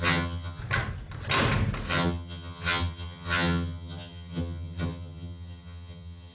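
Hydraulic floor jack being pumped by its handle, a clunk with each stroke about every two-thirds of a second, pushing a rear shock absorber up into its mount. The strokes fade out about four and a half seconds in.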